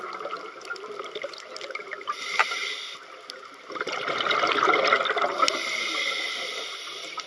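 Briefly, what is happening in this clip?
Scuba diver breathing through a regulator underwater.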